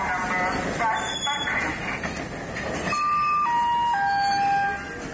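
Railway station public-address chime: three steady notes stepping down in pitch, about three seconds in, which introduces a platform train announcement. Underneath is the continuous rumble of a freight train rolling past.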